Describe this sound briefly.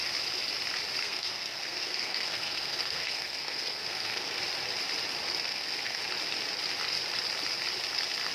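Steady heavy rain, an even hiss with no other events.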